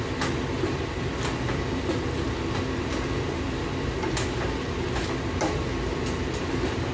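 Wooden spoon stirring chopped vegetables in a stainless steel stockpot, with a few short knocks of the spoon against the pot over a steady low hum.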